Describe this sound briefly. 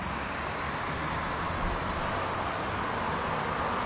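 Tram running along its track, heard from on board.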